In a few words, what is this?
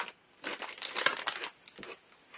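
crisp chewing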